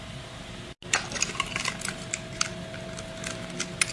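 Small plastic clicks and taps as a Takara Tomy Plarail EF510 toy locomotive is handled and its plastic body shell is pried off the motor chassis, with a brief cutout about a second in.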